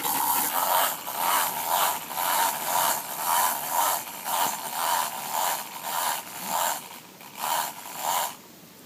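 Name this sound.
dog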